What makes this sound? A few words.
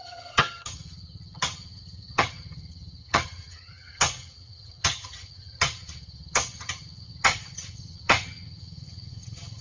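chopping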